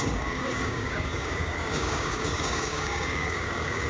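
Ride train rolling along its track, with a steady high-pitched wheel squeal over a low rumble.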